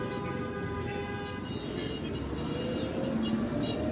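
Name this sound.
car horn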